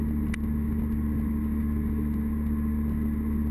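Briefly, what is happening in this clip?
Jet boat with a 240 Sport Jet drive running steadily under way at speed, its engine holding a constant pitch over the rush of water.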